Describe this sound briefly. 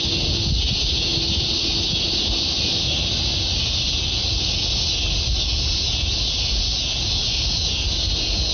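A steady, shrill chorus of insects in summer trees, with a low rumble underneath.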